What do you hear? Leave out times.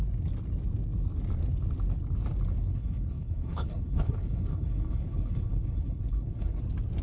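Steady low road and wind rumble inside a moving vehicle travelling along a road.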